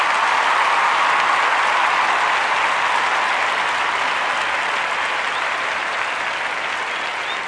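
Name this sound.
applause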